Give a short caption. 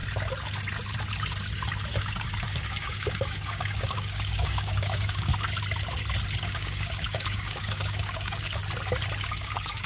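Turtle-tank filter water trickling and splashing steadily into the tank, over a low steady hum.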